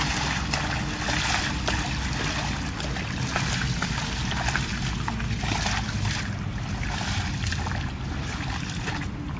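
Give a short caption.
Water buffalo wading through shallow water, its legs splashing and sloshing the water step by step, over a steady low rumble.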